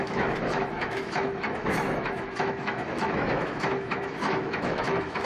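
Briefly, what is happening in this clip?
Mechanical flywheel power press running in a metal workshop: dense, rapid metallic clatter and ticking over a steady hum.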